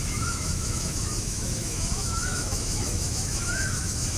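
A bird giving three short chirps, spaced a second or more apart, over a steady low rumble and a steady high hiss of outdoor ambience.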